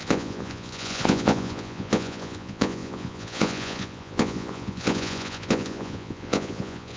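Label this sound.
fireworks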